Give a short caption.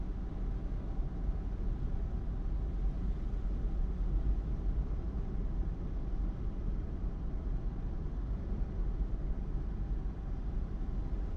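A car driving, heard from inside the cabin: a steady low rumble of engine and tyres on wet pavement, unchanging throughout.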